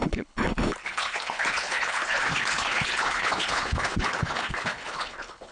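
Audience applauding, starting about a second in and fading out near the end, with a few dull thumps partway through.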